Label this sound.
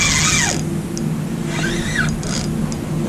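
fishing reel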